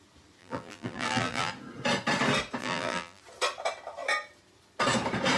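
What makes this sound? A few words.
utensils and dishes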